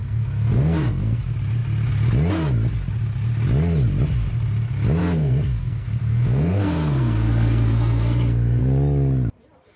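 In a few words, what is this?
motorcycle engine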